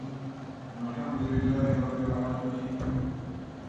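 A man's voice chanting in long held tones, with a brief low rumble about halfway through.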